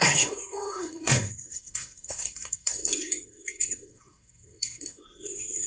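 A hen's egg knocked sharply against the rim of a glass bowl to crack it, the loudest knock about a second in, followed by small shell clicks as the egg is broken open and the yolk passed between the shell halves.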